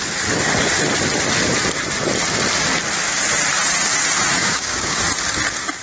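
Steady rush of water pouring through a highbanker sluice while shovelfuls of gravel and rocks are dumped onto its grizzly screen.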